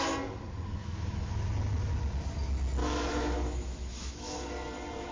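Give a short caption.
BNSF freight locomotive's air horn sounding over the deep rumble of the passing train and its covered hopper cars.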